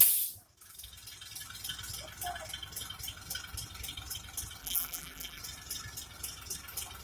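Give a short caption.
Breda ALn 556 diesel railcar's engine working hard as the train pulls away slowly uphill in first gear: a rapid, even clatter over a steady low drone.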